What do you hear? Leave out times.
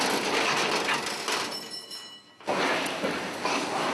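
An old passenger lift in motion: the cab's machinery rumbling and clattering unevenly.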